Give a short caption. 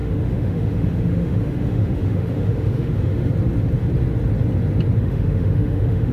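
Steady drone of running rooftop refrigeration and air-conditioning equipment, with a constant mid-pitched hum over a low rumble. A few short metallic clicks from tools on the fittings.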